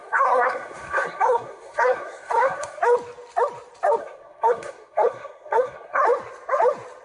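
Mountain cur barking steadily at the base of a tree, about two short barks a second: the repeated tree bark of a squirrel dog that has treed game.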